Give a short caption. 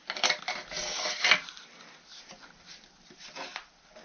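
Bicycle parts, a carbon handlebar among them, being handled by hand: scattered clicks, light knocks and rustling.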